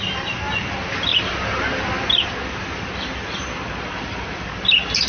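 Small cage birds, budgerigars among them, chirping: single short high chirps about once a second, then a quick run of many chirps near the end.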